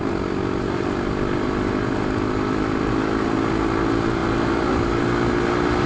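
Crossfire 250 dirt bike engine running under way, dipping briefly in pitch just after the start, then holding a steady note that creeps slightly higher. Wind buffets the microphone.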